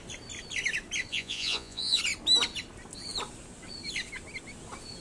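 Month-old chicken chicks peeping: many short, high chirps, thickest in the first three seconds and thinning out toward the end.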